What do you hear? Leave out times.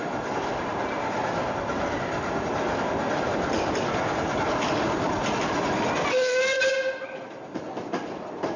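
A 1957 457 mm-gauge miniature steam locomotive and its passenger cars running steadily past on the track.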